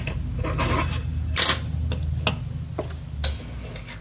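Scattered small sharp clicks and taps of small hand tools and a circuit board being handled on a workbench, the loudest about one and a half seconds in. A faint low hum stops about three and a half seconds in.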